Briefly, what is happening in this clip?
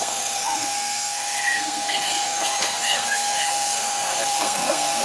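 Electric hand mixer running steadily, its twin beaters whisking egg whites in a plastic bowl, with a steady whine over the motor noise. The egg whites are being beaten to stiff peaks.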